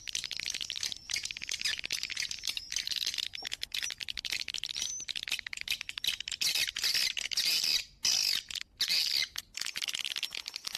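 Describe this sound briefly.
Swiftlet lure call (suara panggil) of edible-nest swiftlets: dense, continuous twittering and chirping over a rapid stream of clicks.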